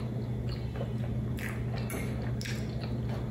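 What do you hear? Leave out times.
A person chewing a mouthful of chimichanga in enchilada cheese sauce: soft, wet mouth sounds with a scatter of short smacks and clicks.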